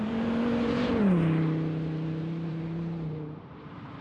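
Straight-piped exhaust of a P2 Volvo XC70's five-cylinder 2.5T, muffler deleted with the resonator, stock downpipe and cat kept, driving past. The note climbs slightly as it approaches, drops sharply in pitch as it goes by about a second in, then fades away.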